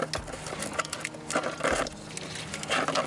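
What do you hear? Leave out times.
Irregular clicks and light clatter of a screwdriver driving a screw into the plastic dash panel of a compact tractor, with a faint steady hum underneath.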